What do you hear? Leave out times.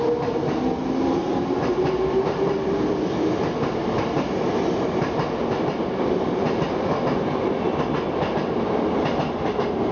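Toei 5300 series electric train pulling out.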